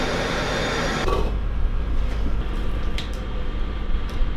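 A steady rushing kitchen fan noise cuts off abruptly about a second in. After it come a few sharp clinks of metal tongs and utensils against plates over a low steady hum.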